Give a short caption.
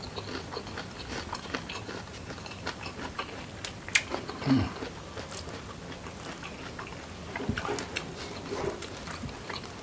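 A man chewing and biting a mouthful of fried gourami in chili sambal, close to the microphone: wet mouth sounds and small crunches.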